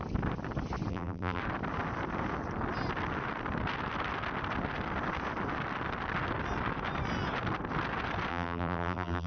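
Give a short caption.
Steady, loud wind rumbling on the microphone aboard a small boat on choppy sea, over the rush of the water.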